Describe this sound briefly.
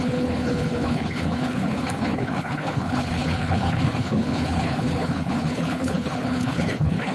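An engine running steadily: an even drone with a constant pitched hum.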